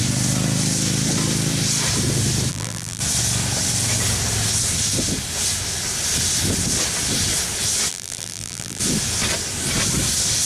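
1923 Montreal Locomotive Works 0-6-0 switcher steam locomotive standing and hissing steam steadily, with a low hum that fades out after about three seconds.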